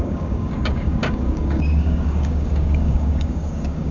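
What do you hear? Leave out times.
A low, steady engine rumble with scattered sharp clicks and clinks throughout, the kind made by parts or tools being handled.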